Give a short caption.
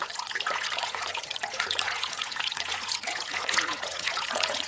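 Water running steadily from a bamboo pipe spout into a metal basin.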